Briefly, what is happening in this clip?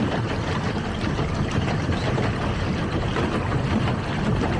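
Pedal boat moving across a lake: a steady low rumble of wind buffeting the microphone over the churn of water at the boat.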